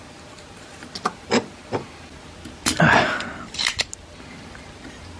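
Spring-loaded desoldering pump (solder sucker) firing about two and a half seconds in: a sharp snap followed by a short rush of air as it pulls molten solder out of a circuit-board joint. Lighter clicks of the tool being handled come before it and a couple more just after.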